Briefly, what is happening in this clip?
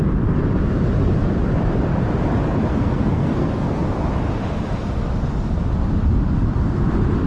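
Black Sea surf breaking on a pebble beach.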